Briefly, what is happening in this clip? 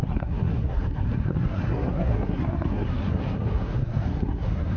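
Strong wind buffeting the microphone on a Yamaha New Nmax scooter cruising at about 55–60 km/h: a loud, steady low rumble.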